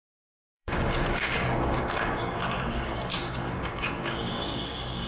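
Sharp clicks and rattles from a camera tripod's locks and centre column being handled as it is raised to full height, starting about a second in, the loudest about half a second later, then several lighter clicks.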